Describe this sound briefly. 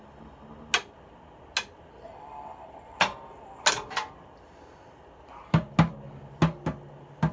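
Acoustic drum kit struck with sticks: over a dozen loose, irregular hits on drums and cymbals, not a steady beat, with a low ringing tone under them.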